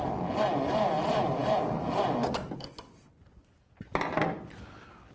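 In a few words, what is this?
starter motor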